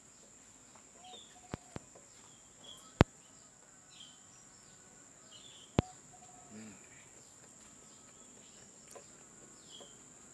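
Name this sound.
rooster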